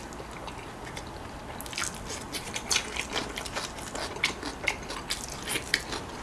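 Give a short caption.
A person chewing roast chicken with the mouth closed, close to the microphone.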